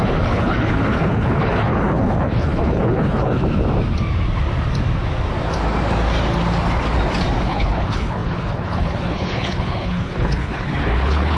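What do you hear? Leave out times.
Motorcycle engine running while riding, with wind rushing over the microphone. The engine note dips.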